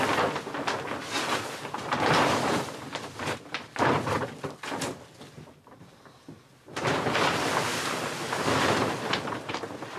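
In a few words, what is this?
plastic sheet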